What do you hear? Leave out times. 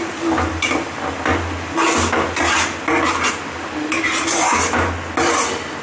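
Steel spoon scraping and clinking against a metal kadhai while stirring tomato puree into hot spiced oil.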